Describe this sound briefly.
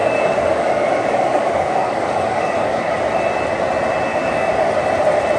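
Model freight train rolling past on its track.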